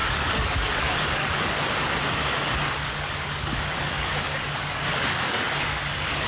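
Small waves washing onto a sandy beach, the surf swelling twice, with wind rumbling on the microphone.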